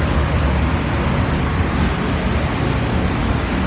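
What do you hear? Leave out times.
Compressed-air paint spray gun hissing while spraying car body panels, over a steady low hum and rush of air.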